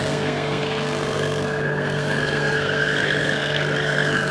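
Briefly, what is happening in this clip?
Pressure washer running steadily with its motor hum, driving an MJJC foam cannon that hisses as it sprays snow foam onto the car.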